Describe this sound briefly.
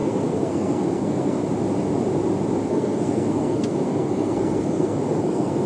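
Steady cabin noise inside a CRJ-700 regional jet in flight: the rear-mounted GE CF34 turbofans and the airflow over the fuselage make an even, unbroken low rush.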